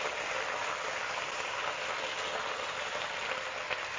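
Torn cabbage leaves sizzling hard in very hot oil in a wok, just tipped in over a high flame: a dense, steady hiss. The cabbage is left unstirred so its surface sears against the hot pan.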